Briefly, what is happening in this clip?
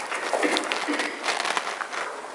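Bible pages rustling as they are handled and turned.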